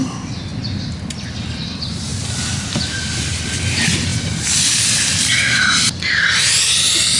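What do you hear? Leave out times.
Outdoor morning ambience heard from inside a tent.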